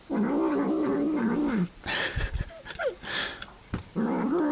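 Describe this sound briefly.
Young black tomcat yowling.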